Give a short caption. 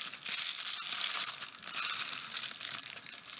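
Plastic packaging and bubble wrap crinkling and rustling in the hands as a small package is unwrapped.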